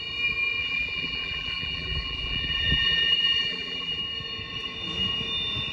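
Wheels of a double-stack intermodal freight train squealing against the rails as the cars round a tight curve: several steady high-pitched squeals sounding together over the low rumble of the rolling cars. The rumble swells about one and a half to three seconds in.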